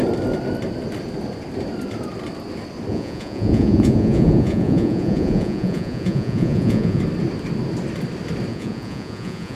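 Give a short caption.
Thunderstorm with rain falling steadily. Two loud rolls of thunder break in.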